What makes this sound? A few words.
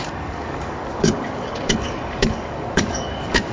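hammer and chisel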